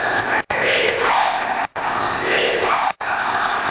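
Indoor basketball game sound: a ball dribbling on the hardwood court under voices and gym chatter. The sound cuts out to silence for an instant about every second and a quarter.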